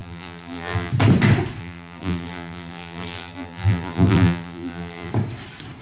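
Thuds and knocks of dancers' bodies and feet striking the floor: two heavy thumps, about a second in and about four seconds in, with lighter knocks between.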